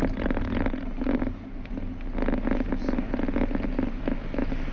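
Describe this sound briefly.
Bicycle ride heard from a camera carried on the bike: a steady rush of noise with frequent rattling knocks and jolts as the wheels roll over rough paving.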